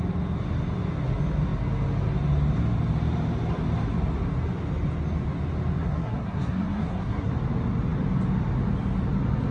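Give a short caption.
Transit vehicle running with a steady low rumble.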